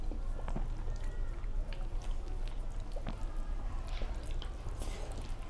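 Wet eating sounds of soft, starchy rice being eaten by hand: scattered lip smacks, chewing clicks and the squish of fingers mixing the rice. A steady low hum runs underneath.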